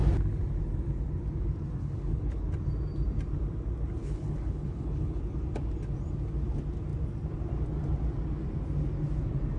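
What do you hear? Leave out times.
A car's engine and road rumble heard from inside the cabin while driving.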